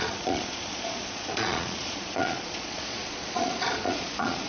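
Chopped banana flower and onion sizzling in a non-stick frying pan while a wooden spatula stirs and scrapes through them, repeated scraping strokes at an uneven pace over a steady frying hiss.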